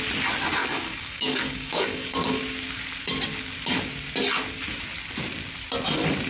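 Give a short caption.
Food sizzling in a hot pan under a steady hiss while it is stirred, with a utensil scraping and clicking against the pan many times.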